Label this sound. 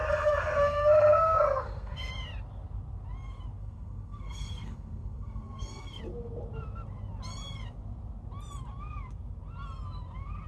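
kitten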